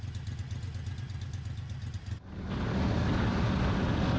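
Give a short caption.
Moto Guzzi Le Mans air-cooled 90-degree V-twin running quietly at a standstill.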